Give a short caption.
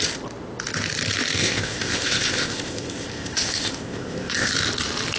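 Fluffy white slime mixed with frosted cornflakes being squeezed, kneaded and pressed by hand, the flakes crunching in irregular bursts with short quiet gaps between.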